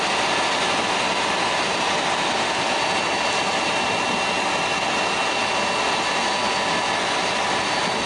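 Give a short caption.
Crane truck engine running loudly and steadily while the crane lowers a steel lattice tower section, with several steady high tones over the engine noise.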